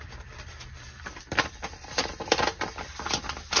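Paper handling: dollar bills and a paper envelope rustling and tapping as they are picked up and moved. The sound is a string of short, crisp rustles and taps, mostly after the first second.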